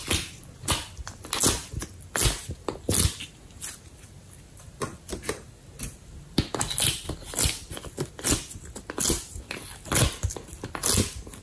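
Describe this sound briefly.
Hands working slime and soft modelling clay: irregular sticky clicks, crackles and squelches as it is squeezed, pulled and scraped out of its containers.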